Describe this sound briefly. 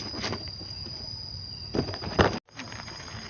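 Dry leaf litter crackling and rustling as hands dig and pull mushrooms from it.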